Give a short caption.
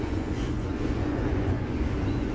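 Double-stack intermodal freight train's container well cars rolling past close by: a steady rumble of steel wheels on the rails, with some wheel squeal.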